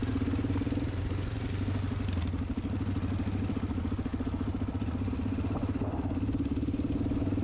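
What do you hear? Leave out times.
Enduro motorcycle engine running steadily at low revs while the bike rolls slowly over a gravel track, heard from a camera mounted on the bike.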